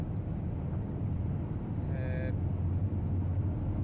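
Steady low rumble of road and engine noise inside the cabin of a moving van.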